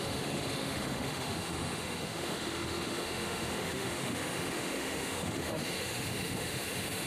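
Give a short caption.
Yamaha motorcycle engine running at a steady riding speed on a dirt road, with wind rushing over the microphone.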